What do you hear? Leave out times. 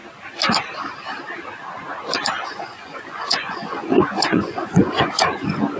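Computer mouse clicking.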